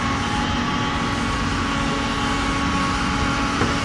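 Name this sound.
engine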